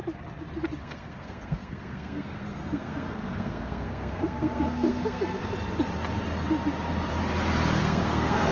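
Road traffic: a steady rumble of engines and tyres that grows louder over several seconds, peaking near the end as a vehicle passes close by.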